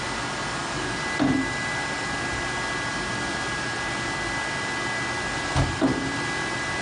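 Steady cooling-fan noise with a thin high whine from the running Eaton 9E UPS, broken by two sharp knocks, about a second in and again about five and a half seconds in, as the metal battery-module cabinet is bumped and pushed into place.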